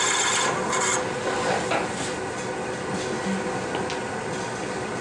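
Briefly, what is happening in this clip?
Wood lathe running with a steady hum.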